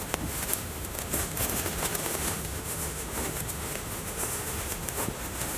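Outdoor background noise: a steady hiss with a low hum and a few faint, scattered ticks and rustles.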